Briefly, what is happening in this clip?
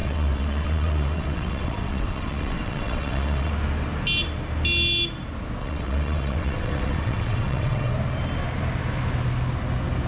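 Diesel farm tractors running as they drive past one after another, a steady low engine drone.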